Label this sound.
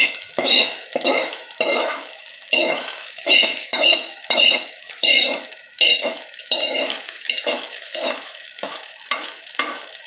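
spoon on pan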